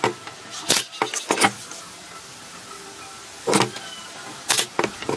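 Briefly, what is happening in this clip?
A pneumatic brad nailer firing and small wooden strips knocking on the workbench: about a dozen sharp clicks and knocks at irregular spacing.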